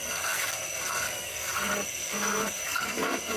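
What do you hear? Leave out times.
Hand file stroked against a small brass workpiece spinning on a lathe.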